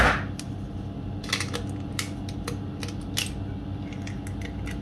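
A single loud knock on a stainless steel mixing bowl just after the start, with a short ring, then a few light clicks and taps as a hen's egg is cracked and its shell pulled apart over the bowl to separate the white from the yolk.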